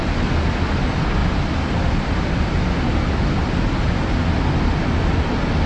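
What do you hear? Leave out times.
Steady, unbroken rush of fast-moving water.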